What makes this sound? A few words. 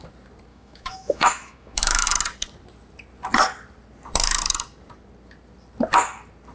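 ratchet wrench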